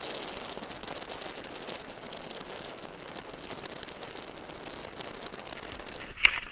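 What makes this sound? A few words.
wind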